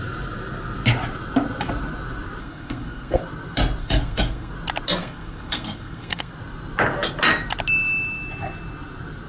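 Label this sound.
cooking pot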